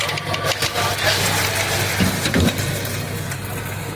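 Beaten egg poured onto a hot flat-top griddle, sizzling, with a hiss that swells about a second in. Under it runs a steady low engine hum, with a few sharp metal ticks early on.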